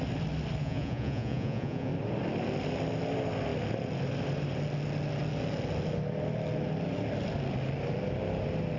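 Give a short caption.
V8 demolition derby car engines running loudly, the nearest under the camera on the 1990 Chevy Caprice Estate Wagon's hood, with revs rising and falling several times.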